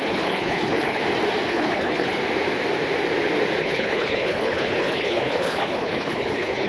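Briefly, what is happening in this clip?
Steady rushing of a fast-flowing river, an even wash of water noise with no breaks.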